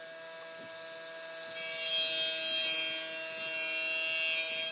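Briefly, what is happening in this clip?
A jointer running with a steady hum as its cutterhead planes the face of a wooden half-disc in two long passes.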